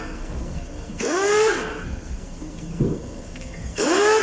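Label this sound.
power tool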